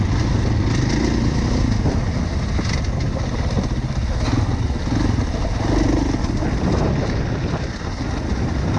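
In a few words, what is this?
motorcycle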